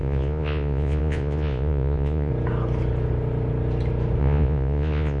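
A steady mechanical hum in the room, with a few faint clicks of a toddler's spoon against a plastic plate and tray.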